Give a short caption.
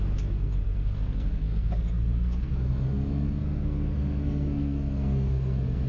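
Volkswagen Transporter van's engine heard from inside the cab while driving, its pitch rising several times as it pulls up through the gears, over steady road rumble. A few light clicks and rattles from the cab.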